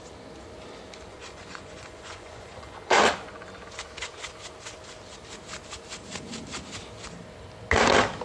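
Steel wool and a small metal fitting being handled: two brief, loud, scratchy rustles about five seconds apart, with a run of light, quick clicks between them as the part is turned in the hand.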